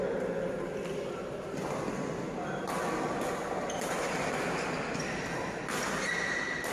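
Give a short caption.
Badminton rackets striking a shuttlecock during a rally in an echoing sports hall.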